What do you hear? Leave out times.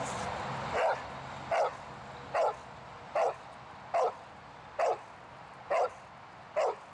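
Dog barking in a steady rhythm at a stationary decoy in a bark-and-hold exercise.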